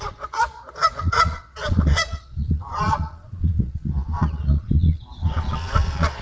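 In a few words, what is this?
birds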